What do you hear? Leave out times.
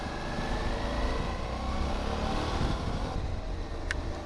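Suzuki V-Strom motorcycle's V-twin engine running on the road.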